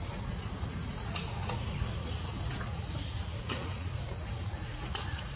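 Steady high-pitched insect chorus, with a few faint clicks scattered through it.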